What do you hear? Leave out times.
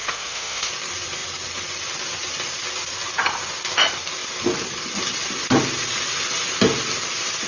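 Pork slices and scallions sizzling in a hot frying pan, a steady hiss.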